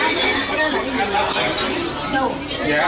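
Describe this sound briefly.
Indistinct overlapping chatter of several people at a restaurant dinner table, with a few light clinks of dishes and cutlery.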